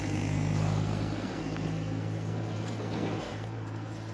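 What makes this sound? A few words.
engine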